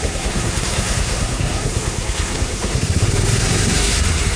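Road traffic rumbling, with a vehicle engine passing close and getting louder about three seconds in.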